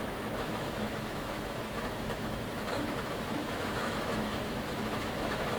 Ares, A Coruña, Spain - Rain at Night (Ares, Northwest of Spain)
I woke up around four in the morning with the sound of the rain. I put my sound recorder on the night stand and I recorded the rain until it stopped.
13 August 2015